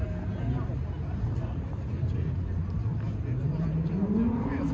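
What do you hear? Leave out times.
Outdoor city street noise: a steady low traffic rumble with distant voices.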